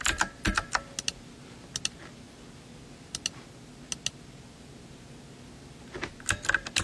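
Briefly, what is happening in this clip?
Typing on a computer keyboard: irregular flurries of keystrokes with short pauses between.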